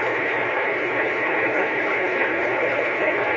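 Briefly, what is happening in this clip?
CB radio receiver hissing with steady static from its speaker, no station talking, with a low hum underneath.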